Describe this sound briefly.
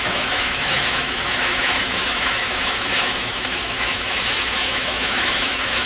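Ground beef sizzling in a frying pan as it is stirred with a spatula, the strokes scraping through the steady sizzle while the last of the meat's water cooks off.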